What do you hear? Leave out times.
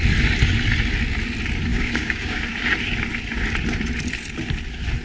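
A mountain bike riding a dirt trail: steady wind rush on the microphone, with tyre and trail noise underneath.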